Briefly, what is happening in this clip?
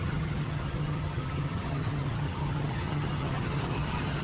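Steady low rumble of motor vehicles, with an even haze of street noise over it.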